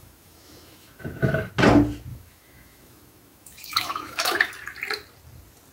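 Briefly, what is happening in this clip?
Glass tea cups, kettles and a metal tray being handled.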